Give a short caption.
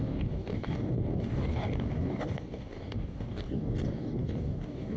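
Wind buffeting the microphone of a mountain bike's action camera on a fast singletrack descent. Mountain bike tyres rumble over loose dirt and gravel throughout, with frequent small clicks and rattles from the bike.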